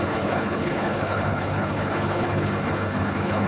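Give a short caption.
Washing machines running a wash: water sloshing in the drum over a steady motor hum.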